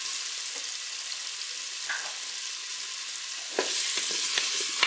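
Beef meatballs sizzling in melted butter in the non-stick bowl of a Cookeo multicooker on its browning setting. From about four seconds in, a wooden spoon turns them, with light knocks against the bowl, and the sizzle gets louder.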